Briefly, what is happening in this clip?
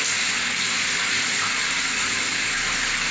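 Water from a tap gushing hard into standing water, a steady splashing rush that churns the surface into bubbles.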